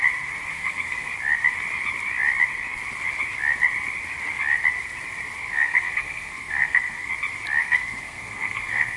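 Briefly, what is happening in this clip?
Chorus of frogs croaking, many calls overlapping.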